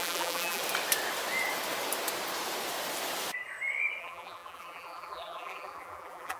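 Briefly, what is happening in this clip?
Outdoor woodland background.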